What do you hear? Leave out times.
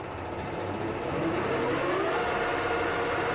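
Metal lathe switched on and spinning up.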